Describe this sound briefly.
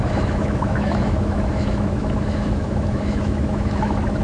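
Steady low boat-engine drone with a constant hum, holding level throughout, with a few faint scattered ticks.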